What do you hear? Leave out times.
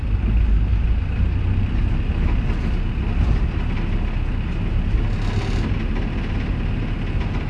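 Hino Liesse small bus (KC-RX4JFAA) running, its diesel engine rumbling and swelling and easing with the driving, heard from inside the cabin.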